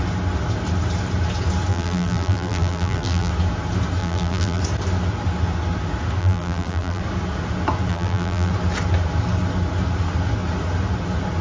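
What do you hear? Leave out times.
A steady low machine hum.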